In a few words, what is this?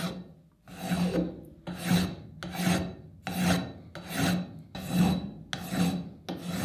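file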